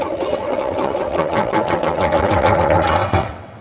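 An object rolling round the inside of a metal gravity-well funnel, a fast continuous rattling whirr that grows a little louder, then stops abruptly about three seconds in as it falls into the centre hole.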